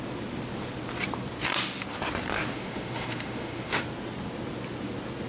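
A picture book's page being turned by hand: a few short paper rustles and flicks, the sharpest about one and a half seconds in, with others shortly after, over a faint steady hiss.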